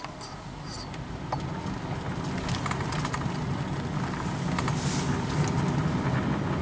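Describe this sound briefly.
Road and engine noise inside a Honda Freed Hybrid's cabin.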